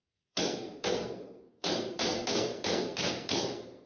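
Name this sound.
balloon pop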